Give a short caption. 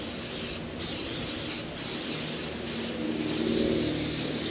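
Aerosol spray can sprayed onto a car fender panel in several hissing bursts, with short breaks between them.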